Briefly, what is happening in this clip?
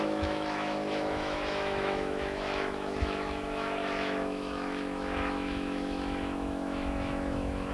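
Engine and propeller of a Seagull Models Junkers Ju 87 Stuka radio-controlled scale model in flight, a steady drone.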